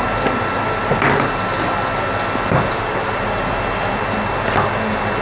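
A cardboard smartphone box being handled on a table: four light knocks and taps as the lid comes off and the box parts are set down, the sharpest about two and a half seconds in.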